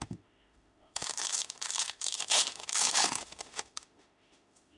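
Foil wrapper of a 2019-20 Upper Deck Series One hockey card pack being torn open and crinkled by hand, a dense crackling lasting about three seconds, after a soft knock near the start.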